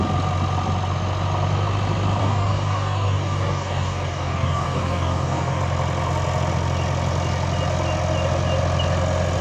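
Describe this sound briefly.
JCB 3DX backhoe loader's diesel engine running steadily as the machine works through mud, a constant low hum.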